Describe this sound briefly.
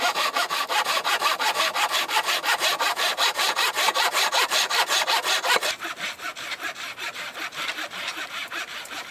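Hand saw cutting through an oak branch laid across a stump, in quick, steady back-and-forth strokes.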